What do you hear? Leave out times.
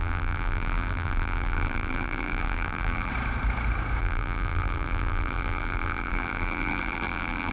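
Dual-sport motorcycle engine running under way on a gravel road, with wind rumbling on the helmet-mounted camera. The engine note climbs several times as the rider opens the throttle.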